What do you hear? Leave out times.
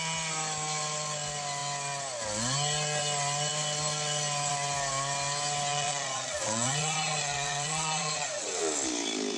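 Two-stroke petrol chainsaw sawing into wood.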